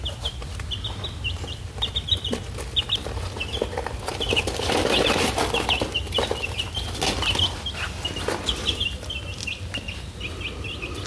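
A brood of young Kelso game chicks peeping faintly: many short, high chirps in quick succession throughout. A brief rustle about five seconds in, with a couple of sharp clicks later.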